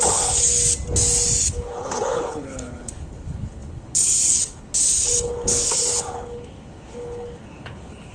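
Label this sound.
spray gun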